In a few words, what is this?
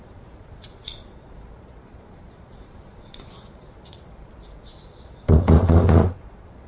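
knocking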